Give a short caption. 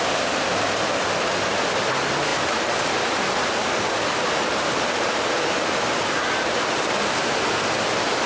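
Mountain river whitewater cascading over boulders: a steady, dense rush of falling and splashing water.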